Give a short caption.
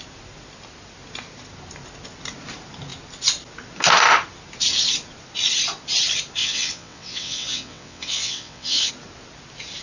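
Metal tools and a small steel part handled on a workbench: a series of short clinks and knocks.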